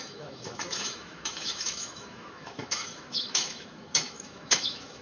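Irregular series of sharp metallic clinks and knocks, roughly one every half second.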